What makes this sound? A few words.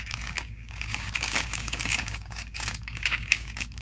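plastic bag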